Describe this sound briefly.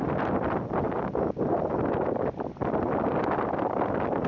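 Wind buffeting the microphone, loud and gusting unevenly.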